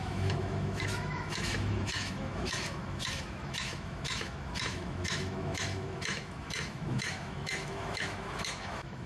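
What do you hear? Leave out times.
A kitchen knife slicing a cucumber on a cutting board.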